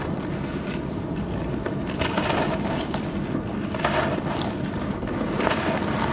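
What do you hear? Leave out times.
Charcoal slabs being crumbled and squeezed by gloved hands in a plastic tub, giving gritty crunching and crumbling in irregular bursts.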